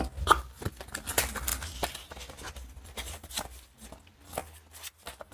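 Paper leaflets (the user manual and warranty card) rustling, with small crackles and clicks as they are handled. The sounds are busiest over the first two seconds, then thin to a few faint rustles.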